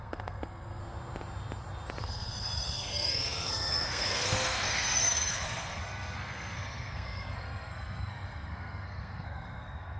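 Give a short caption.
Freewing F-22 radio-controlled electric ducted-fan jet making two fast passes. Each time, a high fan whine swells as it nears and drops in pitch as it goes by.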